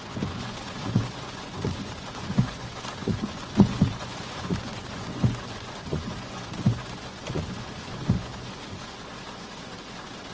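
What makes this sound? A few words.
rain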